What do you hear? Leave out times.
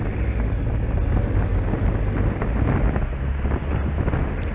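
Motorcycle engine running low in slow city traffic.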